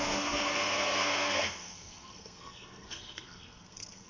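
Pump-fed garden hose spray nozzle hissing as a jet of water sprays out under pressure, with a steady hum underneath. It cuts off sharply under two seconds in as the nozzle is shut.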